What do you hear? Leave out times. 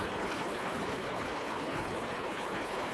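Steady, even hiss of background noise, with no speech over it.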